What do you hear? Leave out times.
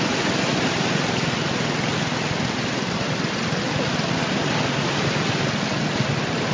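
Steady rush of flood water churned and sprayed up by motorbike wheels riding through a flooded street, with the sound of the motorbikes' traffic mixed in.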